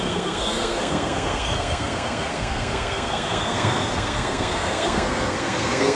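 SHARKEN bait-drop drone flying out and climbing overhead with a bait and line slung below, its propellers giving a thin high whine that wavers slightly, over a steady wash of surf.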